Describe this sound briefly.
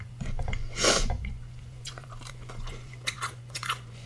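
Close-miked chewing and crunching of crisp bacon and grilled baguette.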